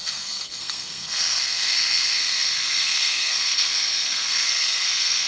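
Pressurised nitrogen hissing out of split heat pump refrigerant pipework through the manifold valves, venting the test pressure after a passed pressure test. The hiss grows louder about one and a half seconds in and then holds steady.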